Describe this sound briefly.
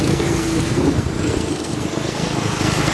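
Motorcycle engine running steadily as the bike rides through a shallow stony stream, with water splashing around the wheels and wind buffeting the microphone.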